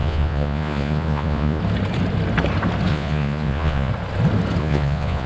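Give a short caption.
Wind buffeting the microphone over small waves lapping against the fiberglass hull of a fishing boat: a steady rushing noise with a few faint clicks.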